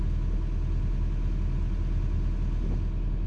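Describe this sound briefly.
Mini excavator engine idling steadily.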